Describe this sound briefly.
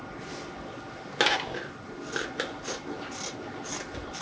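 Dressmaking scissors cutting through layers of fabric: irregular short snips with a little rustling.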